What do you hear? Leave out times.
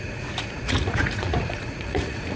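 Wooden spatula stirring chunks of seasoned meat in a wet aluminium pot: irregular knocks and scrapes of wood on meat and metal, with wet shuffling.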